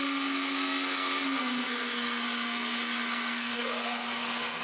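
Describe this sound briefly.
The electric motor-driven fans of a foam RC hovercraft whir continuously.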